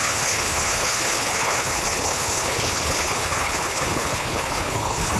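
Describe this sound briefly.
Cameco sugarcane harvester at work in the field: a loud, steady engine noise with a strong hiss from cutting and chopping cane.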